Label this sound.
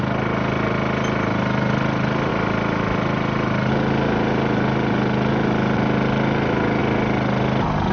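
generator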